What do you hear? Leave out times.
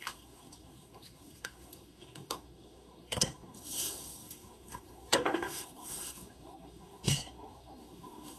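A wooden spoon stirring greenbrier shoots and leaves in a steel pot of liquid: irregular rustles, swishes and light knocks against the pot.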